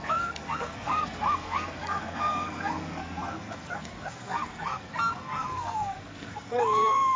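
Two-week-old Siberian husky puppies whimpering in a string of short, high squeaks, two or three a second. About six and a half seconds in comes one longer, louder, falling cry.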